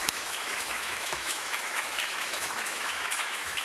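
Audience applauding: a dense, steady round of clapping from many people.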